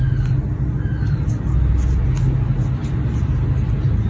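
Steady low background hum with faint scattered ticks.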